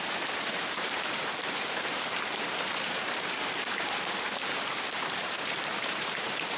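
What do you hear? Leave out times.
Steady rain falling on forest leaves, an even hiss dotted with sharper individual drips.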